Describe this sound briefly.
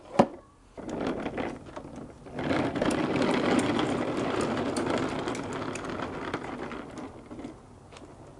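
Clicks and knocks as the battery and adapter are seated and the lid is shut.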